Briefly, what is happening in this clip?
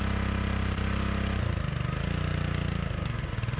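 Small gas engine on a hydraulic log splitter running steadily, which the owner says is still running a bit rough.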